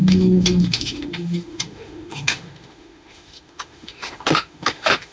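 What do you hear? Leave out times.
Rigid clear plastic card holders clacking against each other as a stack of cased trading cards is handled.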